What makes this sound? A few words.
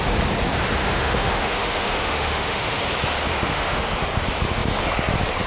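stream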